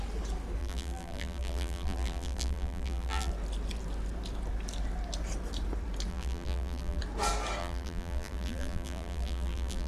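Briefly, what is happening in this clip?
Close-miked eating sounds: chewing, lip smacks and the squish of rice and dal being mixed by hand, a steady scatter of small wet clicks over a steady low hum.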